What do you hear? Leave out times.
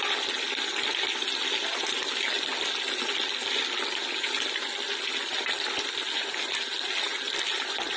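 Meat and onions sizzling steadily in a stone-coated pot, stirred with a wooden spatula that scrapes and knocks against the pot now and then.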